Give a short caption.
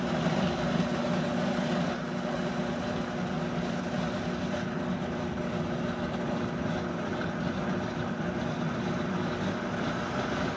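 Vitamix blender motor switching on and running steadily, blending a thick smoothie of kale, fruit, peanut butter and almond milk.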